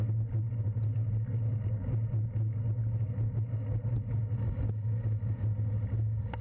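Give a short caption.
A loud, steady low rumble of wind and road vibration on a handlebar-mounted GoPro Hero 2 while cycling on wet streets.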